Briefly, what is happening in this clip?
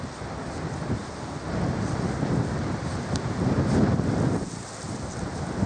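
Wind buffeting the camera microphone.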